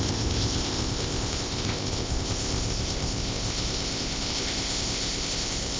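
Thick juices of sausage, tasso and vegetables sizzling steadily in a pot as they reduce and brown on the bottom, growing a little louder partway through as cut-up raw chicken is tipped in.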